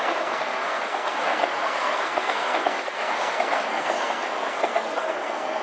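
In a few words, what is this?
train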